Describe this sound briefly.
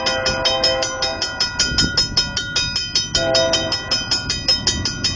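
Grade-crossing bell ringing rapidly and steadily at a crossing, while an approaching Union Pacific locomotive's multi-note air horn sounds its crossing signal.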